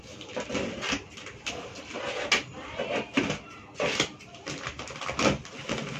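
A cardboard parcel being unpacked: packing tape cut, flaps pulled open and plastic-wrapped items lifted out, giving irregular rustles and crinkles.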